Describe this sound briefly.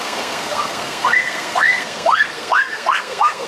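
Steady rush of a waterfall and rocky stream.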